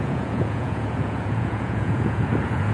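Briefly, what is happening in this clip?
Road traffic on a busy city street: cars and a motorbike driving past.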